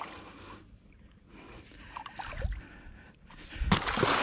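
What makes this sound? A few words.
water splashing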